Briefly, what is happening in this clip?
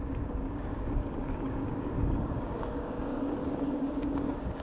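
Bicycle tyres rolling over rough, cracked asphalt, with wind rushing over the microphone and a low hum that swells and fades.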